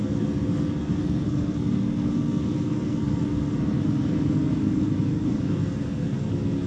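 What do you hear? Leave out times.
KTM Duke 200's single-cylinder engine running at a steady cruising speed on the highway, with wind and road noise.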